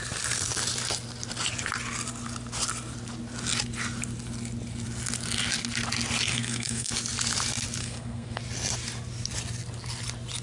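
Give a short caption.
A flat stick stirring a can of partly frozen, lumpy paint, making irregular crunching and scraping clicks as the icy clumps are worked.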